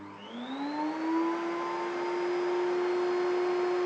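Hitachi Stowaway CV7405 bagless cylinder vacuum cleaner switched on with a click, its motor spinning up with a rising whine over the first second or so, then running at a steady pitch with a rushing hiss of air. This is the first test run of the secondhand machine, and it sounds very quiet to its owner.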